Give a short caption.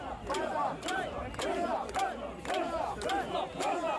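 Crowd of mikoshi bearers chanting in rhythm as they shoulder and jostle the portable shrine.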